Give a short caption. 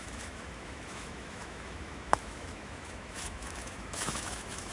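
Footsteps and rustling on dry leaf litter as someone walks around camp, a few irregular scuffs and rustles over a low steady background hum.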